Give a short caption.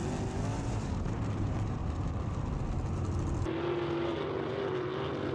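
410 sprint car V8 engines racing on a dirt oval.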